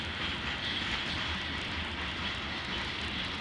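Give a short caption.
Freight train's covered hopper cars rolling past, a steady rumble and rush of steel wheels on the rails.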